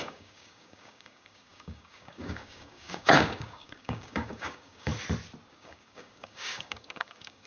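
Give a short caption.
A Shih Tzu's paws and claws tapping and scrabbling on wooden stairs, in irregular taps and knocks with rustling between them.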